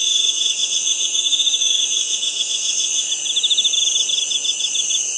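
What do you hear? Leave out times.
Night chorus of several singing insects.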